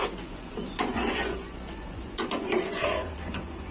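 A flat spatula stirring whole boiled potatoes and chopped tomato through sizzling oil in a non-stick frying pan, mixing the just-added tomato into the spiced potatoes. It makes repeated scraping strokes, with a few sharp clicks where the spatula knocks the pan.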